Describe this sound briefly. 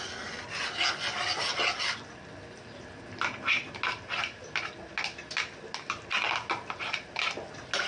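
Metal spoon clinking and scraping against a metal wok while stirring sauce into simmering liquid. There are two bouts of quick clinks, with a softer, steadier rasping stretch between them.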